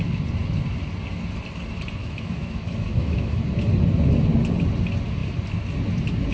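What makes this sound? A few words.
thunderstorm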